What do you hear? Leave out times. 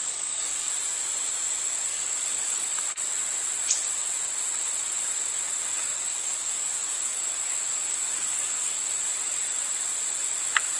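Steady high-pitched chorus of insects calling without a break, with a few brief clicks.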